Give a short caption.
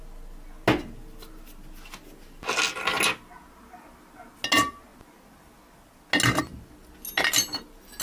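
Small pieces of scrap metal dropped one at a time into a crucible, each landing with a sharp metallic clink, about eight in all.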